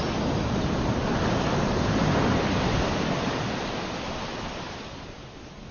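Small sea waves breaking and washing up a pebble beach, the rush of surf swelling to a peak a couple of seconds in and then fading away.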